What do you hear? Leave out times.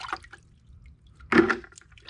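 Water splashing and dripping in a bucket as hands work a dental-casting flask in milky water, washing the investment plaster out from around a fresh silver casting. A few separate splashes.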